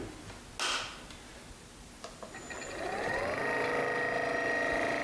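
A sharp knock, then the home-made shaper milling head's motor and spindle start up about two and a half seconds in, rising in pitch for about a second and then running steadily with a whine, the 12 mm carbide end mill spinning free before the cut.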